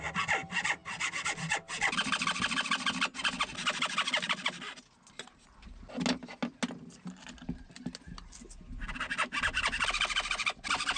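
A thin-bladed hand frame saw rasping through a hardwood block in rapid back-and-forth strokes. It stops about four and a half seconds in, a few knocks follow, and fast sawing starts again for the last few seconds.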